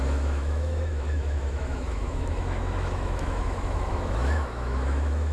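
Honda CBR600 F4i's inline-four engine with its stock exhaust, running at low revs as the motorcycle rolls slowly, heard as a heavy low rumble on the bike-mounted microphone. The note dips briefly about four and a half seconds in.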